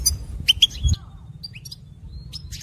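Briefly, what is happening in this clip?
European goldfinch twittering: quick runs of short, high chirps, over a loud, uneven low rumble.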